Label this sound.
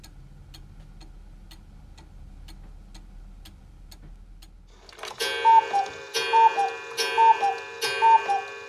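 cuckoo clock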